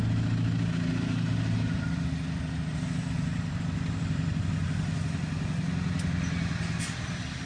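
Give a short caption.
Vehicle engine running with road noise, heard from inside a car's cabin. The engine note swells and eases several times.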